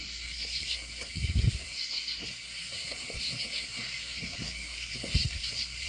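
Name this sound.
cat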